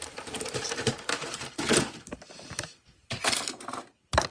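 Hands handling a plastic action figure and its machete accessory: a quick, irregular run of small clicks, taps and rustles, with a few sharper taps near the end.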